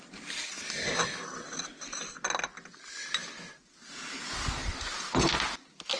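Metal scooter variator parts (ramp plate and rollers) clinking and clicking as they are handled and lifted out, with a louder clunk about five seconds in.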